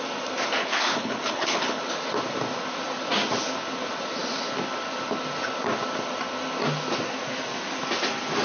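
Handling noise from a homemade air-coil electric motor in a wooden frame: scattered clicks and knocks as fingers adjust the copper coils, with a few sharper knocks, the loudest about five and a half seconds in.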